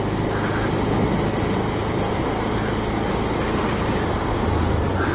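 Motorcycle ridden at a steady speed: a low engine hum under wind rushing over the microphone, with no change in pace.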